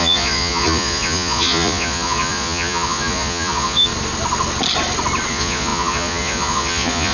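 Forest ambience: a steady high-pitched insect drone with many short bird chirps, and a couple of brief sharp clicks.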